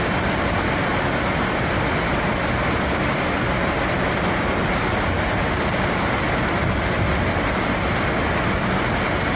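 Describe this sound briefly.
Steady, unchanging rushing noise of running machinery, with no knocks, rhythm or changes in pace.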